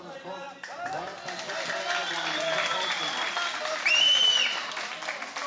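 Arena crowd cheering and applauding with many voices shouting at once, building from about half a second in. One shrill high note stands out near the end.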